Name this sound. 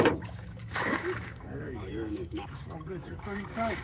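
alligator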